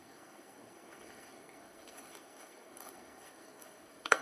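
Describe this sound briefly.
A wooden butter knife faintly scraping and rubbing garlic butter across slices of bread.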